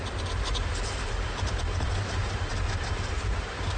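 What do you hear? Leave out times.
Wooden graphite pencil sketching on a sheet of paper: a run of short, quick scratching strokes.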